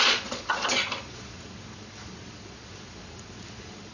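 Metal pliers clattering as they are picked up off the tying bench: a sharp clink at the start, a smaller clink just under a second later, then only a couple of faint ticks.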